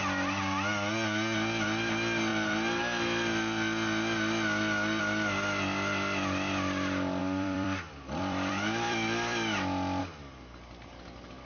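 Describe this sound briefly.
Small two-stroke gas engine of a post hole auger running hard under load, its pitch wavering as the bit bores into the ground.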